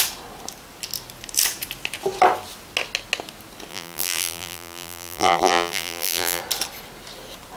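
Opened plastic vitamin bottle and its packaging being handled: a string of short crinkling, tearing and clicking noises, with the loudest about four seconds in and again around five and a half seconds.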